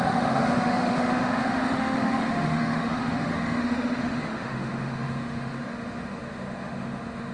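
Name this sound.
tow truck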